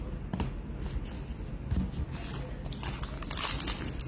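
Trading cards handled and flipped by hand, with a few soft clicks. About three seconds in, a card pack's wrapper starts to crinkle as it is torn open.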